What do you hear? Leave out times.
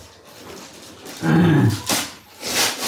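Gift wrapping paper being rustled and torn off a wrapped box in several noisy bursts.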